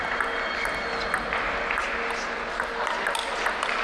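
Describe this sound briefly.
Table tennis rally.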